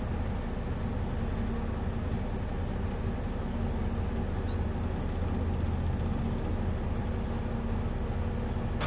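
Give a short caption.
Short hisses from an aerosol spray can.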